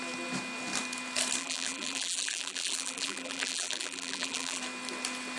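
Foil wrapper of an Upper Deck SPX hockey card pack crinkling and tearing open in the hands, a run of crackles from about one and a half to four seconds in, followed by a few light clicks as the cards are handled.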